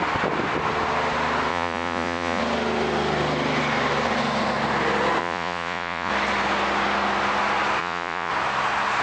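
A motor vehicle's engine hums steadily over a constant hiss of wind and road noise, with a couple of knocks right at the start.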